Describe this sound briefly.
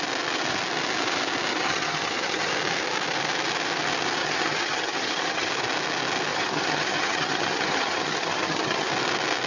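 Miracle Fireworks Home Run Hitter baseball-bat fountain spraying titanium sparks with a loud, steady hiss.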